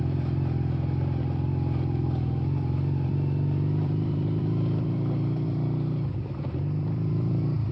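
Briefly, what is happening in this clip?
Motorcycle engine running steadily as the bike rides along a dirt track, heard from the rider's seat. The engine note rises slightly.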